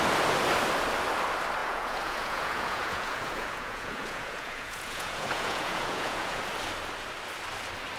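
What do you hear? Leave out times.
Small waves breaking and washing up a shingle beach.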